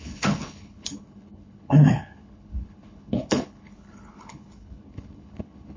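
Hands fitting hose onto the brass pump fittings of a model engine: a few sharp clicks and knocks of small parts, with one louder thump about two seconds in.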